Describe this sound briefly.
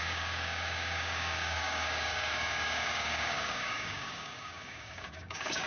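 2003 Chevrolet Corsa's 1.8-litre four-cylinder engine running steadily.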